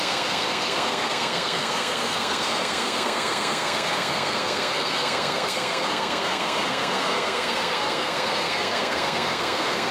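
Long container freight train rolling past, its flat wagons making a steady noise of wheels on rail.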